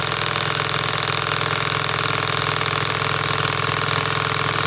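PM Research Peanut Rider, a small Rider-type Stirling hot-air engine, running steadily with a fast, even mechanical ticking from its moving parts.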